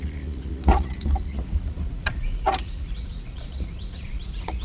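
A few sharp knocks and clicks on a bass boat's deck, the loudest about a second in, over a steady low hum that fades out about a second in. From about three seconds in, a small bird chirps in a quick repeated series.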